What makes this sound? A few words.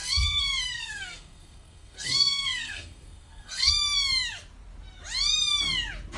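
kitten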